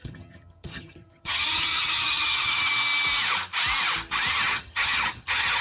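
Cordless drill/driver running a 2.5 mm button-head screw into a plastic RC chassis post: a steady motor whine for about two seconds, then four short trigger bursts, the motor speeding up and slowing down each time as the screw is snugged down.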